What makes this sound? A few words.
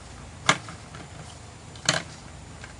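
clicks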